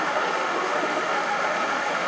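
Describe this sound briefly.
Metal lathe spinning a 15.5 mm twist drill through a steel block: a steady machine whine with the grinding and scraping of the drill cutting steel.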